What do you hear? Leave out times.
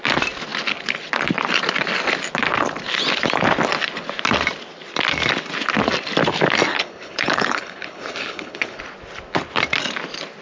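Rocks being picked up and set on a stone fire ring: irregular knocks and scrapes of stone on stone, with gravelly crunching underfoot and under hand.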